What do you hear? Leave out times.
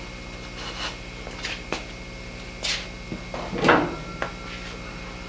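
Scattered light knocks and scrapes as cut refractory bricks and a steel door frame are handled and set down on a metal-topped bench.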